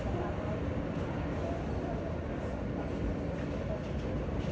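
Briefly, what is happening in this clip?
New York City subway train running on an elevated line, heard from inside the car: a steady rumble of wheels on the rails.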